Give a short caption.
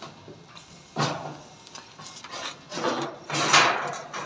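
Indistinct background voices with occasional light knocks and clatter.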